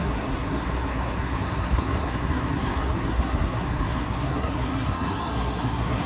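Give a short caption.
Mobile crane's diesel engine running steadily under load while it holds a manufactured-home section aloft, heard as an even low rumble.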